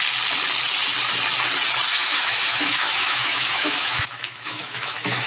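Ginger-garlic paste sizzling in hot oil among fried onions in a kadai, stirred with a wooden spatula. The sizzle is loud and steady, dipping briefly near the end before picking up again.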